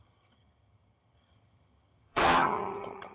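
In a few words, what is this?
pistol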